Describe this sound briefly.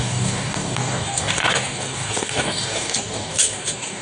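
Raw carrot being cut on a boti, a fixed upright kitchen blade, with many short crisp cracks as pieces are pushed through and snap off.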